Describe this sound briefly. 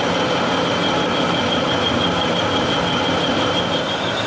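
Metal lathe turning a steel truck suspension trunnion shaft, the cutting tool taking a continuous cut with a steady high-pitched whine over the machine's running hum.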